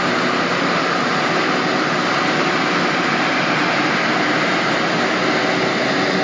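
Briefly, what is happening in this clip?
A Kubota compact tractor's engine running steadily while driving the air blower of a trailed VMA electrostatic mist sprayer, which hisses as it blows out spray.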